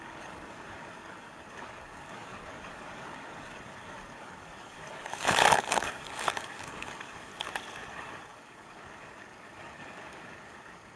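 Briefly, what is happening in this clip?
Strong wind buffeting the microphone over choppy water against a kayak.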